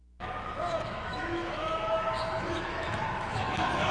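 Arena crowd murmuring during a basketball game, with a basketball bouncing on the hardwood floor and one sharp bounce just before the end. The sound cuts out completely for the first half second at an edit.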